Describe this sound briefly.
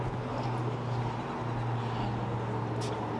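A steady low mechanical hum.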